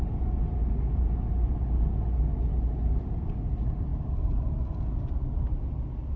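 Steady low rumble of engine and road noise heard from inside a car driving slowly, easing a little near the end.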